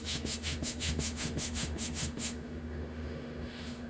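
Quick, even puffs of air from a hand-squeezed alcohol ink air blower (Tim Holtz blower tool), about six short airy bursts a second, pushing wet ink outward into petals. The puffs stop about two and a half seconds in.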